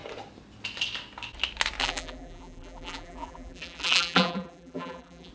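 Plastic prescription pill bottle being handled as pills are shaken out into a hand: a quick run of small clicks and rattles one to two seconds in, and another brief clatter about four seconds in.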